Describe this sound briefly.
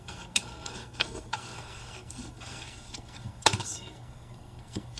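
Craft knife (cúter) scraping and slicing through excess card along the edge of a cardboard box, with paper rustling and small handling clicks.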